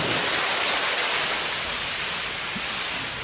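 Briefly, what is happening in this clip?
A swimmer diving head-first into a pool.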